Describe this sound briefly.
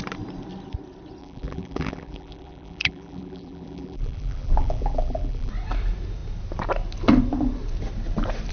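Close-miked chewing and wet mouth sounds of soft rice biryani and kofta, with short clicks and scrapes of a metal spoon against a ceramic plate.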